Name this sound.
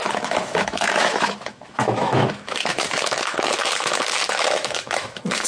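foil bag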